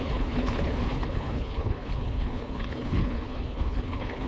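Wind rushing over the microphone with tyre and frame rattle from a mountain bike descending a dirt trail.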